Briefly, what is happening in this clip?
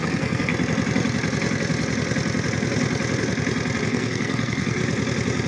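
Single-cylinder diesel engine of a two-wheel power tiller running steadily under load while its rotary tiller works the soil.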